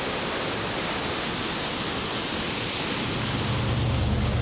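Kaaterskill Falls in spate after heavy rain, the cascade rushing with a steady, loud roar of water. About three seconds in, a vehicle's low engine hum joins it.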